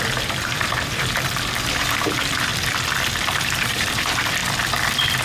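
Half a chicken deep-frying in hot oil in a pot: a steady sizzle with fine crackling from the bubbling oil.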